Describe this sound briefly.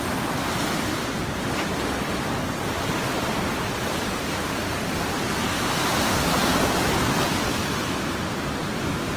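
Gulf of Mexico surf breaking in small waves and washing up the sandy shore, a continuous rushing wash that swells louder a couple of times. Wind buffets the microphone.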